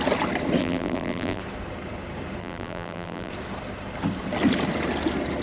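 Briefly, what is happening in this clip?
Water sloshing against a small boat.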